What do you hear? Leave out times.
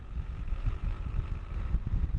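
Heavy wind buffeting on the helmet-mounted microphone of a BMW R1100GS under way, with the bike's air-cooled boxer-twin engine running underneath at a steady road speed.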